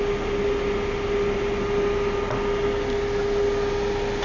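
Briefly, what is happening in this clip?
A steady hum held at one pitch.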